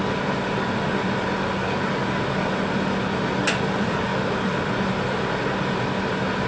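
Steady mechanical hum with a hiss while a pan of tteokbokki boils hard, and one sharp click about three and a half seconds in.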